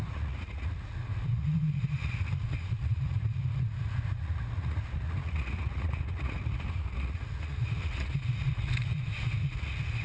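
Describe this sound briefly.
Rigid inflatable boat running at speed: a steady, loud low rumble of engine, hull and rushing water and wind. It is muffled, heard through the camera's waterproof housing.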